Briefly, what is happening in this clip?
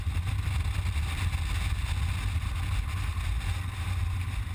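Cruiser motorcycle engine running at riding speed, heard from the rider's seat over a steady low rush of wind on the microphone. The engine note rises a little a few times as the throttle opens.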